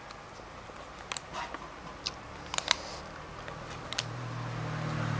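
Eating by hand from a plastic takeaway box: a scattering of short, sharp clicks and taps from fingers picking at the food and from chewing. A low hum swells up in the last third.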